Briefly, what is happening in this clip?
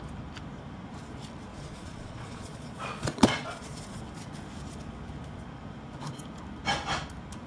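Light clicks and taps of small parts and a screwdriver being handled on a workbench.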